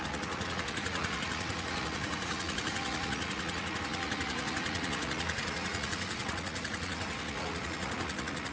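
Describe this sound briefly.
A heavy machine's engine running steadily.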